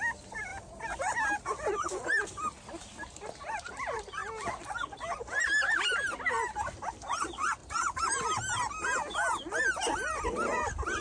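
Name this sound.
puppy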